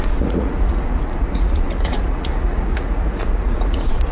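Light, scattered clicks and taps of hard plastic toy figures being handled and set down on a tabletop, with a brief rustle near the end.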